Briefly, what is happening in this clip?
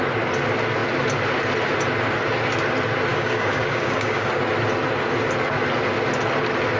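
Pot of chicken soup boiling steadily on the stove: a continuous bubbling hiss with a few faint ticks scattered through it.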